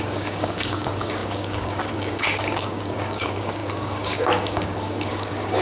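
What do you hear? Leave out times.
Two people eating chilli chicken and rice by hand: scattered wet mouth clicks and smacks of chewing and biting at chicken leg pieces, with fingers scraping the paper plates, over a steady low hum.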